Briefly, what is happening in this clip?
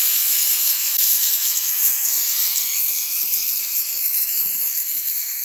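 Pressure cooker on a wood fire venting steam.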